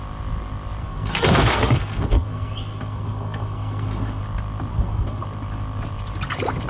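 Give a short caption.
Steady motor hum on a bass boat, with knocks and clunks on the deck as a small bass is handled.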